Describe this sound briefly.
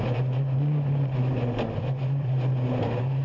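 Off-road rally buggy's engine, heard from inside the cockpit, running hard at high revs. The pitch drops briefly several times as it lifts off and slows.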